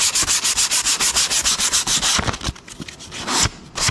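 Sheet of 240-grit sandpaper rubbed by hand over dried wood filler on a wooden box, in fast back-and-forth scratchy strokes, several a second. About two and a half seconds in, the rhythm breaks into a few separate strokes with short pauses. The filler sands off easily.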